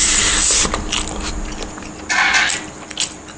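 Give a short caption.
Close-up chewing of a handful of rice and fish: irregular wet mouth clicks and lip smacks, with a few short hissing breaths in between.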